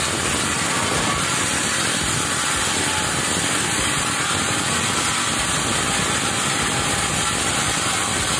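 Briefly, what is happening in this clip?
Homemade table saw, a 7-inch circular blade driven by a salvaged jet-pump water-pump motor, ripping a 5 cm thick wooden board lengthwise. A steady, loud cutting noise throughout; the motor holds its speed through the cut without bogging down.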